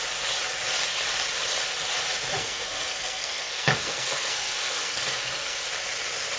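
Sliced pork and chopped garlic sizzling steadily in hot oil in a wok as they are stir-fried with a spatula, the garlic frying until fragrant. One sharp knock about three and a half seconds in.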